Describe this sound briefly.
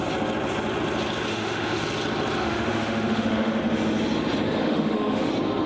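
HO scale model freight train hauled by EMD F3 and Alco FA model diesels running along the track.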